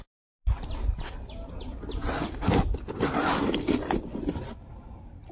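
Live fish thrashing in a plastic bucket as a hand grabs them: a run of knocks, slaps and rustling, loudest about two and a half seconds in, then quieter.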